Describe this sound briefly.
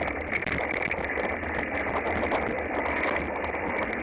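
Mountain bike rattling and jolting over a rough dirt singletrack, picked up by a handlebar-mounted camera: a steady rushing noise with frequent sharp knocks and rattles from the bike.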